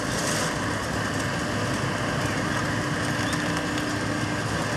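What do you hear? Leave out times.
Takeuchi TB2150R compact excavator running steadily under hydraulic load while its hydraulic pulverizer jaw crushes concrete rubble, with sharp cracks and crunches at irregular intervals.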